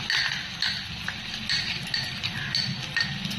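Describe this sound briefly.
A spoon clicking against a small bowl and the rim of a nonstick wok as a thick coconut and poppy-seed paste is scraped in.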